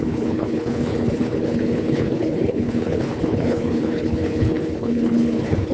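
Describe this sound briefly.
A small open boat's motor running steadily at speed, with spray off the hull and wind noise.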